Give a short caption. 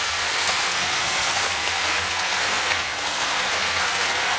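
HO scale model freight train rolling past: the steady rattling hiss of many small wheels running on the rails, with a low hum underneath.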